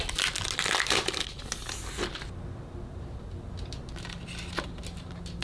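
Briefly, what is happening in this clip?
Clear plastic packaging crinkling and cards rustling as they are unwrapped and handled, with small clicks throughout.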